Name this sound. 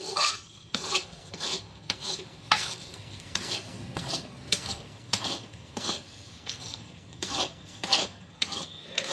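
spatula stirring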